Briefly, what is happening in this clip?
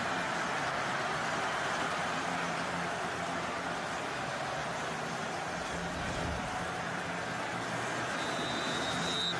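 Large stadium crowd cheering a home-team touchdown: a steady, dense noise of many voices.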